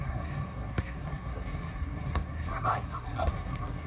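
Beach volleyball rally: sharp slaps of hands on the ball, one about a second in and another a little past two seconds, over a steady low outdoor rumble.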